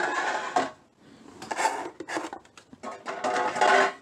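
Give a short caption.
A metal Pokémon card tin being handled.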